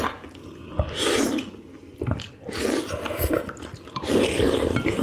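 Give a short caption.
People eating ginseng chicken soup (samgyetang): repeated loud slurps of broth and chewing. Light clicks of wooden spoons and chopsticks against ceramic bowls come in between.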